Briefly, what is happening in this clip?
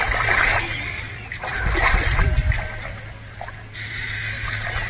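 Water sloshing and splashing softly around legs wading through a shallow river.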